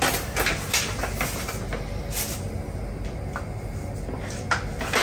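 A plastic food pouch being handled and its powder measured out: a scattering of short clicks and rustles, the loudest cluster about four and a half seconds in, over a steady low hum.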